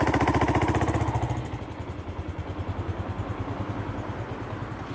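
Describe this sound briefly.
Kawasaki KLR650's single-cylinder four-stroke engine running just after being started, idling steadily.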